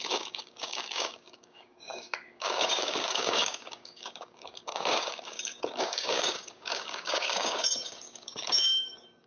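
Plastic hardware bag crinkling as it is cut open with a utility knife and handled, then small metal parts (bolts, pins, brackets) tumbling out and clinking onto the concrete floor near the end.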